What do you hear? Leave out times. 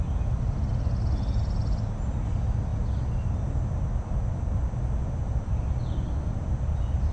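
Garden ambience made up of a steady low rumble.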